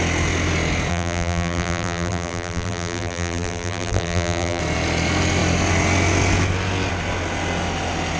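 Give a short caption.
Dirt bike engine running steadily while being ridden.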